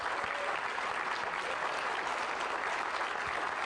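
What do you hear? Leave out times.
Church congregation applauding: many hands clapping together, loud and steady.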